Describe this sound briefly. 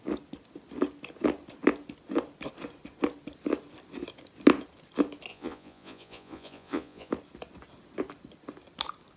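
Close-miked chewing and crunching of a hard food, with runs of quick crackling chews.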